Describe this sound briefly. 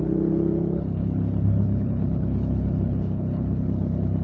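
KTM 1290 Super Adventure S's 1301 cc V-twin running through an aftermarket Wings exhaust, holding a steady note and picking up briefly in pitch several times.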